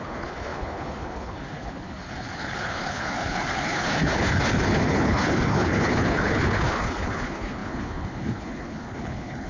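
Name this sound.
surf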